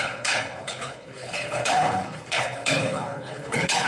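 Metal rings hanging from an overhead steel bar clanking and ringing as a competitor swings hand to hand along them: a string of sharp metallic clinks, each followed by a short ring.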